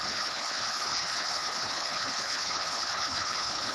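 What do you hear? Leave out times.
Artificial waterfall pouring over a rock wall into a pond: a steady rush of falling water.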